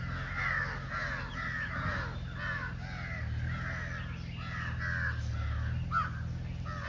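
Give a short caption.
Many birds calling at once in a dense, overlapping chatter, over a steady low hum.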